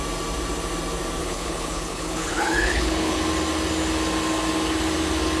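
The spindle of a Doosan Lynx 220LSYA CNC lathe spins its collet chuck with a steady mechanical whine. About two and a half seconds in, the whine rises in pitch as the spindle speeds up toward about 2500 RPM, then holds steady, slightly louder.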